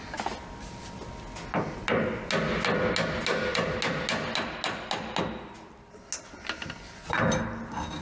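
Hammer striking a pickup driveshaft's rear U-joint at the differential pinion yoke: about a dozen sharp metal taps, roughly three a second, knocking the joint loose so the driveshaft can come out. A single knock and then a heavier clunk follow near the end.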